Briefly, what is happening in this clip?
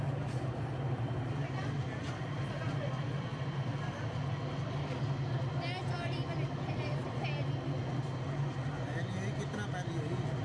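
Electric potter's wheel running at steady speed with a constant low motor hum while a small clay bowl is thrown on it.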